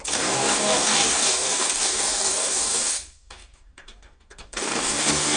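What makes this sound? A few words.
power tool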